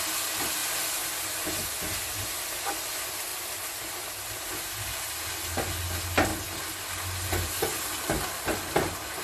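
Omena (Lake Victoria sardines) sizzling steadily in a frying pan with milk just poured in for a gravy, easing off a little toward the end. A wooden spoon stirs through, tapping and scraping the pan now and then, more often in the second half.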